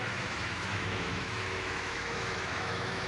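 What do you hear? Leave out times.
Diesel engines of tractors, a Fiat 640 and Massey Ferguson 260s, running steadily under heavy load as they tow a truck stuck in mud on a chain.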